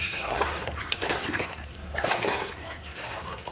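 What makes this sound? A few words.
water splashing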